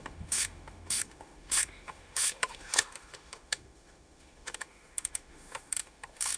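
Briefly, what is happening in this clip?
Ratchet wrench clicking as it is swung back and forth to undo a bolt on the EGR valve.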